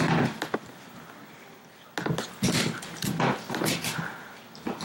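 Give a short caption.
Irregular clicks and knocks close to the microphone, in clusters with short gaps, as of a computer mouse being clicked and moved on a desk.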